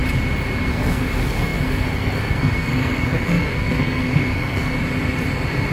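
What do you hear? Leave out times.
Steady hum and low rumble of a Hong Kong wooden-bodied double-deck tram standing at a stop, heard from on board, with a constant high whine and city street traffic around it.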